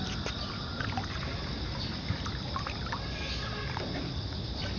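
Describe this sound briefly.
Water lapping and trickling against the hull of a small rocking boat, with a few low thumps as feet shift weight on the boat's floor.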